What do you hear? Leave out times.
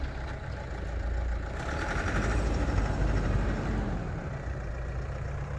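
Toyota Land Cruiser Prado SUV engine idling.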